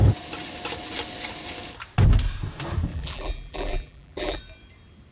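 Road and rain noise inside a moving van's cabin cuts off after half a second. Then a single knock, followed by a few crisp crunches of a knife cutting through a toasted hot sandwich.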